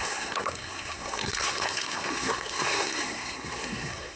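Water splashing and sloshing as someone wades in shallow muddy water, with a sharp click about half a second in and another knock about a second later; the water noise fades near the end.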